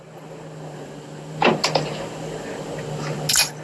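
A paper or foil food wrapper crinkling as the wrapped food is handled: a couple of faint crackles partway through and one louder, short crinkle near the end. A steady low hum runs underneath.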